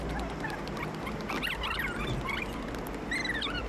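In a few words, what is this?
animal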